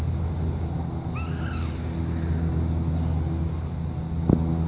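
A steady low hum runs throughout. About one and a half seconds in comes one short, arching mew from a three-week-old kitten, and a single faint click follows near the end.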